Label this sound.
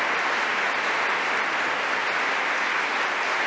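audience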